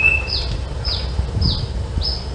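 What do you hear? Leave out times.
Birds calling in garden trees.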